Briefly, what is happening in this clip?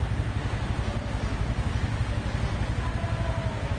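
Underbone motorcycle engine running steadily on a roller test stand, its rear wheel driving the rollers during a running test, with a rapid low pulsing.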